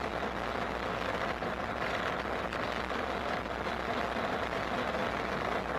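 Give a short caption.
Steady rushing road noise from a moving electric bike, with no distinct events.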